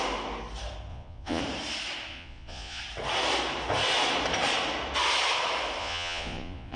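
Plastering trowel scraping and smoothing across a plastered wall in long strokes, about five of them, each a second or more long with short pauses between.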